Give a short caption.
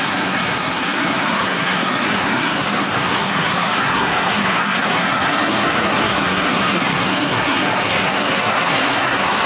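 Farm tractors' diesel engines running as they drive past one after another, with tyre hiss on a wet road.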